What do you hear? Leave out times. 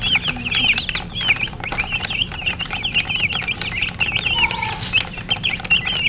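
A flock of baby chicks peeping nonstop: many short, high cheeps overlapping in a steady chatter.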